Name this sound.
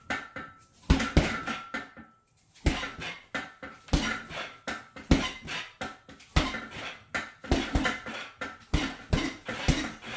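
punching bag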